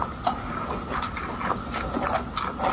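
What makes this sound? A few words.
gum chewing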